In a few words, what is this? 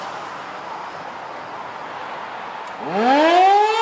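warning siren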